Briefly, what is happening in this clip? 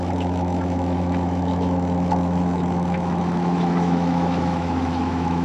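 Small outboard motor running steadily at trolling speed, a constant low hum, with a few faint scattered clicks from the fishing reel and tackle as a hooked fish is reeled in.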